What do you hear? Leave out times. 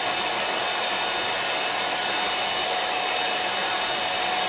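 Electric hand mixer running steadily at one speed, its beaters whipping instant cappuccino, sugar and hot water into dalgona coffee foam in a small glass jar, with one unchanging whine.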